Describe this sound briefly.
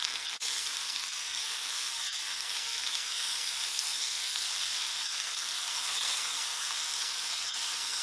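Bell peppers, tomatoes and onions sizzling in olive oil in a stainless steel skillet over high heat, charring: a steady frying hiss.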